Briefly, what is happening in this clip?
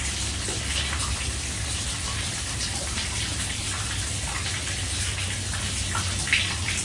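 Water running and splashing steadily, with scattered small drips over a steady low hum.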